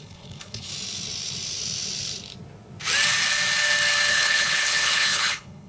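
RCLander electric landing-gear and gear-door system cycling down on a model aircraft: a click, then a fainter electric whir for about a second and a half as the gear doors open. After a short pause, a louder steady motor whine with a fixed pitch runs for about two and a half seconds as the electric retracts swing the legs down, then cuts off sharply.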